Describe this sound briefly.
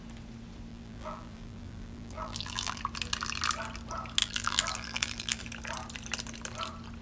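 Chayote juice being poured from a pitcher into glasses packed with ice, the liquid splashing and trickling over the cubes with small clicks of ice.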